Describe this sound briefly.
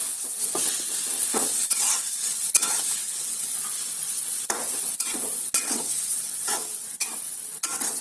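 A metal spatula stirring and scraping vermicelli cooking in milk and sugar in a metal kadhai, with repeated clinks and scrapes against the pan. Under it runs a steady sizzling hiss from the hot, bubbling mixture.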